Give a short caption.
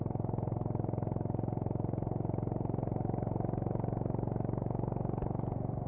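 Honda CB350 RS's air-cooled single-cylinder engine and exhaust running while the bike is ridden.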